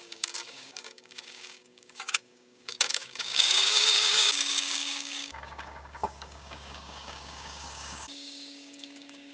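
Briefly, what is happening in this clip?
Clinks of tongs and steel.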